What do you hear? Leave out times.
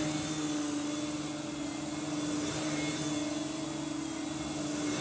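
A 1993 Numatic Henry HVR200 cylinder vacuum runs steadily with its turbo electric brush head being pushed back and forth over carpet. The motor's hum wavers slightly in pitch as the head moves, over a constant rush of suction air.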